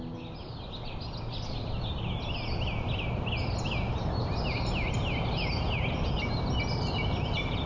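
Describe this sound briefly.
Many small birds chirping and chattering continuously, a dense chorus of short high calls, over a steady low rumble of outdoor background noise.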